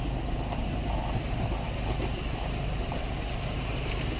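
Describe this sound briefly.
Ride-on miniature railway train running steadily along its track, heard from a passenger car: a continuous, even rumble of the moving train.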